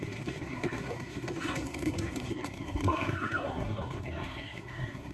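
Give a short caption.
Background chatter of people and children talking.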